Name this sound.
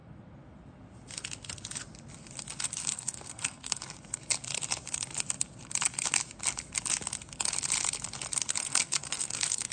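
plastic bag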